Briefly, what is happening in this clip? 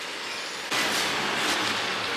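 A kitchen knife knocking on a wooden chopping board a few times as chives are cut.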